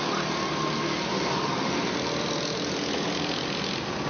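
Go-kart engines running as karts lap the circuit: a steady, continuous engine drone whose pitch wavers up and down.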